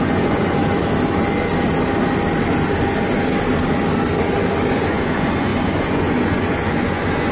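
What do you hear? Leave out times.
Steady mechanical hum and hiss of running machinery, like a fan, with a faint steady whine through it.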